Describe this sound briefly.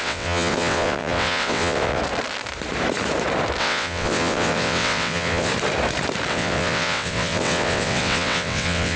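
Fireworks display: a continuous, rapid run of bangs and crackling from bursting aerial shells.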